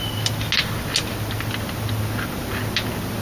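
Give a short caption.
Light, irregular metal clicks and taps as Harland Sharp aluminum roller rocker arms and their pedestal spacers are handled and lined up over the pushrods on an engine's cylinder head.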